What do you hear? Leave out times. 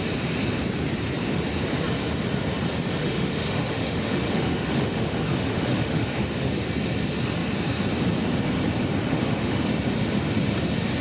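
Freight train passing, its wheels clattering over the rails.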